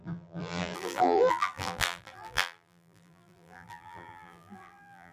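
Young women bursting into loud shrieking laughter, with two sharp knocks a little past halfway through the burst, then fainter high, drawn-out squeals of laughter.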